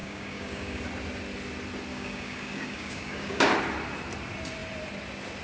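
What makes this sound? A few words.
knock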